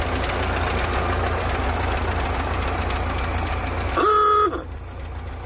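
1929 Ford Model A's four-cylinder engine idling with a steady low rumble, then its ahooga horn gives one short honk about three and a half seconds in.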